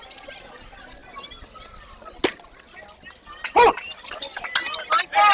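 Players and spectators calling out at a youth baseball game. About two and a half seconds in there is one sharp pop as the pitch reaches home plate, followed by loud shouts.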